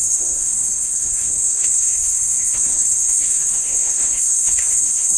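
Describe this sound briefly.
Steady, high-pitched insect chorus droning without a break.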